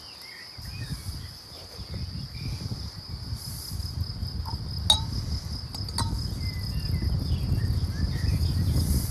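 Crickets chirring steadily, with an uneven low rumble underneath that starts about half a second in and grows louder. A few light, ringing glass clinks come around the middle.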